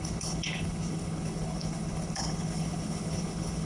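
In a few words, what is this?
handling noise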